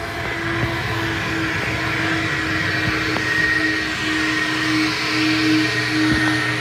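Coin-operated car wash vacuum running: a steady motor hum and whine over rushing, hissing air, swelling a little about halfway through.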